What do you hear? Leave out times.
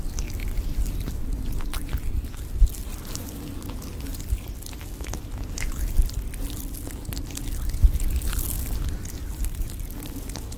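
Oiled hands rubbing and massaging, giving soft wet squishing with many small sticky crackles and clicks.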